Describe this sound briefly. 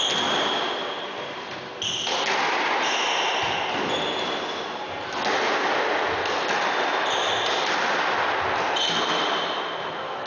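Squash rally: the ball cracks off the rackets and walls about a dozen times, each hit echoing in the enclosed court. Short high squeaks of court shoes on the wooden floor come between the hits.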